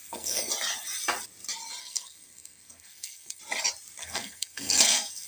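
Puffed rice being stirred and tossed with a metal spatula in a kadai, in irregular scraping, rustling strokes, the loudest about four and a half seconds in.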